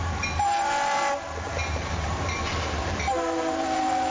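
Air horn of the lead Norfolk Southern EMD SD60M diesel locomotive sounding its chord: a short blast about half a second in, then a long blast starting a little after three seconds in. Under it runs the steady low rumble of the locomotives' diesel engines as they pass.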